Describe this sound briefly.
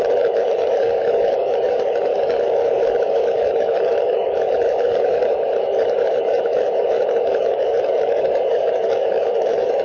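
Steady static hiss from a handheld two-meter FM transceiver's speaker with the squelch open and no voice coming through. It comes on suddenly.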